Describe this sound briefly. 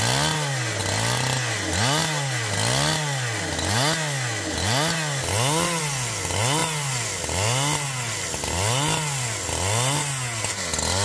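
Chainsaw engine running.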